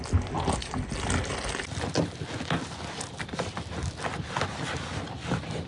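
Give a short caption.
Hands mixing and kneading flour into a crumbly dough in a plastic bowl. It makes faint, irregular crunching and squishing.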